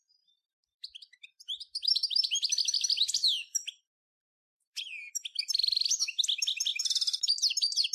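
European goldfinch of the large 'major' race singing: a short run of twittering notes from about a second in, a pause, then a longer fast twittering phrase with a rattling buzz in its middle that stops just before the end.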